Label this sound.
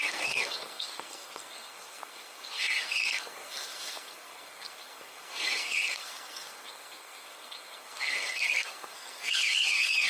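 fishing reel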